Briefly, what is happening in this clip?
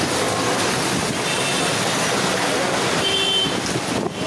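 Hot oil sizzling in a large wok where masala medu vadas are deep-frying, mixed with street traffic noise.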